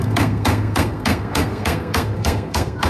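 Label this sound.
hammer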